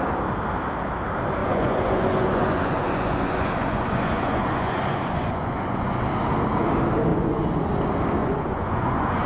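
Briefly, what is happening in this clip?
Motorway traffic: lorries and cars passing in a steady stream, the engine and tyre noise swelling and easing as each vehicle goes by.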